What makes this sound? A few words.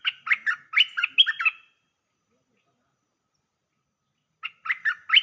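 bulbul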